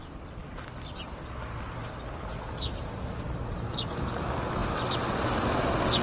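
Outdoor background of small birds chirping repeatedly over a low rushing noise that slowly grows louder.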